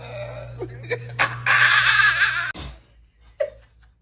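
Loud laughter over a steady low hum, hardest about halfway through, then cut off sharply nearly three seconds in, followed by a brief short laugh.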